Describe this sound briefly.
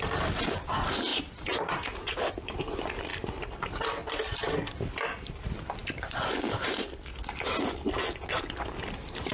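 A person chewing and gnawing braised spicy lamb trotter close to the microphone: wet smacking and sucking with many irregular clicks and crunches.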